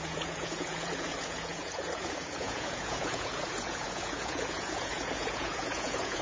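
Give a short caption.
Water running steadily down a small, shallow irrigation channel, an even rushing and trickling over the riffles.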